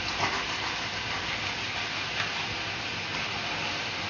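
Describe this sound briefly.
Kitchen knife cutting through a raw salmon fillet onto a plastic cutting board, with a few light taps of the blade on the board over a steady background noise.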